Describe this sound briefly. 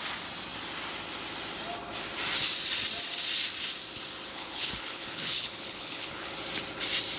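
Compressed-air blow gun hissing loudly as it blows sawdust off a freshly CNC-routed MDF sheet.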